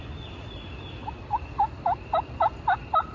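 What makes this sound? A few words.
bird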